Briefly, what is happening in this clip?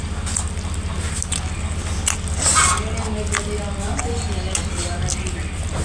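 Close-up eating sounds of a man eating chicken curry and rice by hand: chewing and mouth clicks over a steady low hum.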